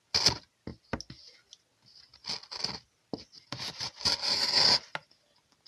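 Scalpel blade of a handmade adjustable lace cutter slicing a thin strip from the edge of a leather disc, heard as several short scraping pulls with a few clicks, the longest about three and a half to four and a half seconds in.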